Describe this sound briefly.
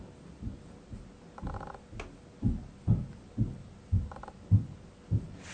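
A DSLR camera's lens autofocus motor whirring in several short bursts.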